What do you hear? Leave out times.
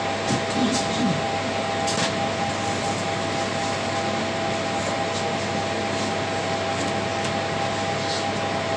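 Cabin noise inside an EN81 electric multiple unit on the move: a steady hum and hiss with a constant high whine. Scattered clicks and knocks break it.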